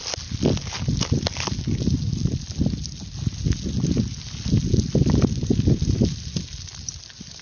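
Molten lava pouring over a rock ledge, with scattered sharp crackles and ticks from its cooling crust over an uneven low rumbling noise that swells and falls.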